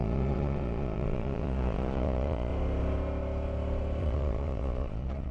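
Suzuki Boulevard M50's 805 cc V-twin engine running under way on a steep mountain road climb, its note slowly falling in pitch, then changing abruptly about four and a half seconds in.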